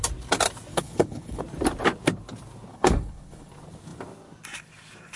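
Clicks and rattles of handling inside a parked car, then one heavy thump about two and a half seconds in. The engine's low hum dies away after the thump.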